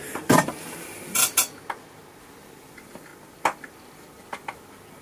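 A few light clacks and clinks of hard parts knocking together as a carved puppet is handled: a quick cluster in the first two seconds, then two or three single knocks later.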